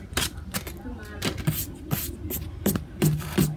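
Irregular clicks, knocks and rubbing from a phone being handled and turned about close to its microphone.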